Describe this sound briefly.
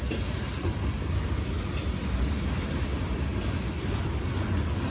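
Freight train of tank cars and flatcars rolling past, a steady low rumble of wheels on rail.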